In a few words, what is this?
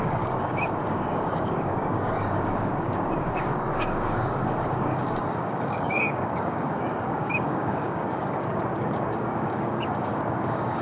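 duck bathing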